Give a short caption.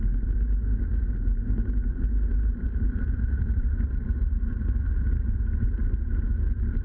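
Snowmobile engine running steadily at speed, heard close up from the machine's own hood, with a deep rumble from the drive.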